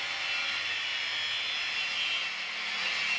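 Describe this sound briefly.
Handheld angle grinder cutting through a steel motor-mounting bracket on a bicycle: a steady, loud, high grinding hiss of the disc on metal, with the grinder motor's whine underneath.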